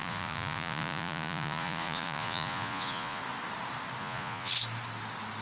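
Outdoor ambience of distant road traffic, a steady hiss with a low engine hum that slowly shifts in pitch, with a few faint bird chirps. A brief sharp noise stands out about four and a half seconds in.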